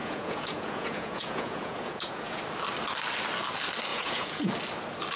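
Crunching bites into crispy deep-fried pork knuckle (crispy pata) and fried chicken. A few sharp crackles come about a second apart, then two longer stretches of dense crunching.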